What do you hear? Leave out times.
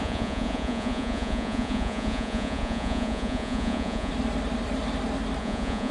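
Truck-mounted crane's engine running steadily.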